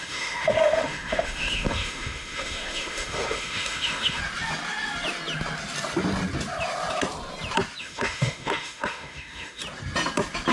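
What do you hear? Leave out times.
Large knife chopping through fish on a wooden cutting board.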